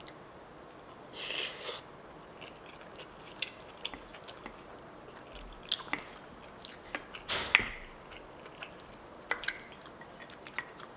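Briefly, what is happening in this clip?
A wooden spoon scraping and tapping a ceramic plate, with the mouth sounds of eating in between.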